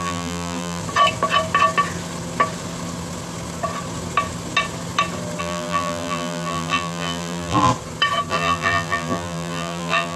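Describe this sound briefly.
Tomato and onion purée frying with sorrel leaves in hot oil in a pot: a steady sizzle broken by frequent sharp pops and crackles.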